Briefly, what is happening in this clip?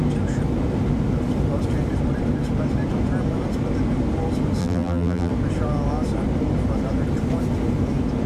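Steady engine and tyre rumble heard inside a moving car, with a faint voice underneath.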